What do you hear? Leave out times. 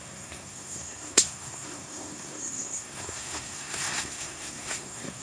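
Steady high-pitched chirring of insects, with a wood fire crackling and giving occasional sharp pops.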